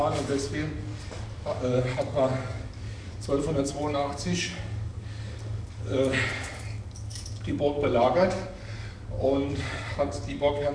niederheimbach: burg sooneck - sooneck castle tour 1
guided tour through sooneck castle(1), atrium, guide (out of breath) begins his explanations of the castle's history
the city, the country & me: october 17, 2010